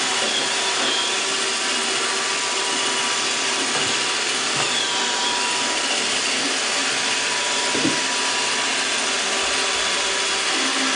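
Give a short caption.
iRobot Roomba 637 robot vacuum running on a wooden floor, a steady whir of its suction motor and brushes.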